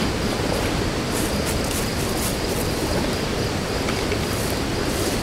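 Summer insects chirring: a steady high trill with hazy pulses of higher buzzing every second or so, over faint outdoor background noise.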